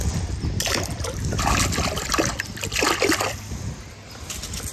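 Water sloshing and splashing as a caught bass is let go back into the water, most of the splashing between about one and a half and three and a half seconds in. A sharp knock comes about half a second in.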